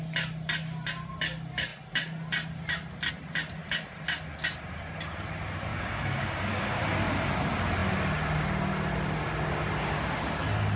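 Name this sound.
street noise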